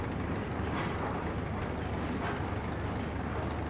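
Allis-Chalmers Corliss stationary steam engine running slowly under steam, a steady mechanical noise with a low hum and a regular surge about every second and a half.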